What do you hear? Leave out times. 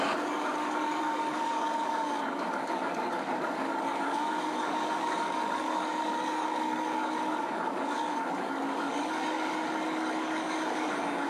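G scale model trains running on the layout: a steady rumble of wheels rolling on track.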